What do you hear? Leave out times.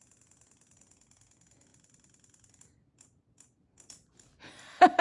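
Battery-powered robotic fish toy running in the hand out of water: a thin, high-pitched buzz in several stretches.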